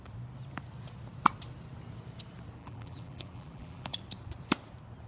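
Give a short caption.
Tennis balls being struck by a racket and bouncing: a handful of sharp, pinging pops.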